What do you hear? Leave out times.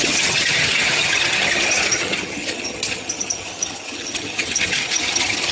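Motorized Lego train running on plastic track: a steady whir from its small electric motor, with its wheels clicking over the track joints.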